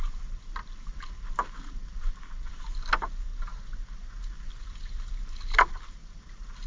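Wet fishing net being hauled by hand over the side of an outrigger canoe, water splashing and dripping off the mesh into the hull, with sharper splashes about three and six seconds in, over a steady low rumble.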